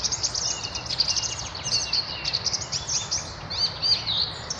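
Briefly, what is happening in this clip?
Several songbirds singing at once.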